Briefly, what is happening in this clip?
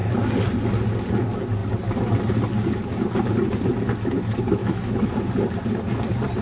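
Meos ski boat's 350 Chev small-block V8 idling steadily in gear as the boat creeps out, taking up the tow-rope slack before a waterski start.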